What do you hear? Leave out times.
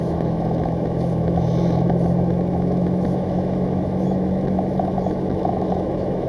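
Car engine and road noise heard from inside the cabin while driving slowly.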